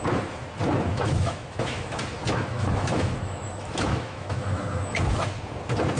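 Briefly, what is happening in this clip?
Automated warehouse machinery running: a steady low hum under frequent short clanks and air hisses.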